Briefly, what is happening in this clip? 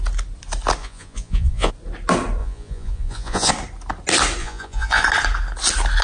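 Hands handling small clear plastic slime tubs, lids and bottles: scattered clicks and taps.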